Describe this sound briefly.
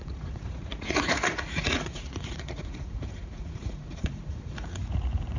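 Stacked trading cards sliding and rubbing against each other as they are reordered by hand.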